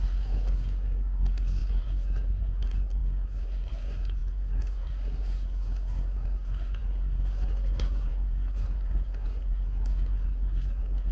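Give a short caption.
Low, steady rumble of wind on the microphone, with faint scattered clicks.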